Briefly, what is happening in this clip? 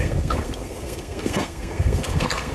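Wind rumbling on a handheld phone microphone.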